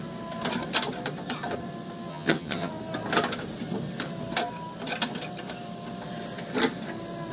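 JCB 3DX Plus backhoe loader working: a steady mechanical whine over a low rumble, broken by irregular sharp metallic clanks and knocks.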